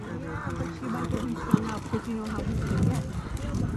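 Indistinct talking from people nearby, over the faint hoofbeats of a horse cantering on a sand arena.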